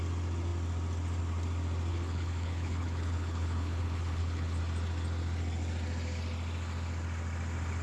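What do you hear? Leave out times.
IH 966 tractor engine running steadily, heard from the driver's seat.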